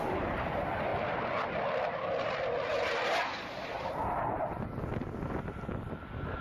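Jet engine noise of Blue Angels F/A-18 Hornets flying past overhead: a loud rushing sound that drops off sharply about three seconds in, followed by a weaker swell about a second later.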